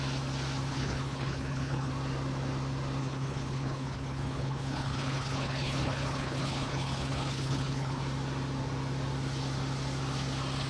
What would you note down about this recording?
workers cleaning a monument with water pressure cleaner